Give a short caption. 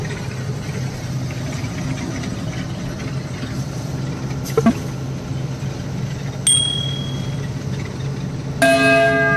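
Goods truck's diesel engine running steadily on the road.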